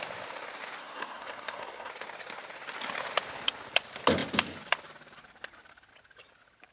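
Chukar partridges flushing from crates, a whirring flutter of many wingbeats with sharp clicks. A run of louder clicks and a thump comes about three to four seconds in, then the flutter fades away.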